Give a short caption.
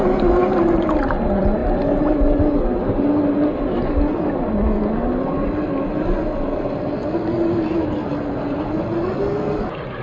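Electric motor and gear whine of an Axial SCX10 II RC crawler with a 540 35T brushed motor, rising and falling in pitch as the throttle changes.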